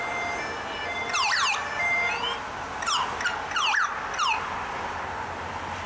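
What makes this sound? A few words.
siren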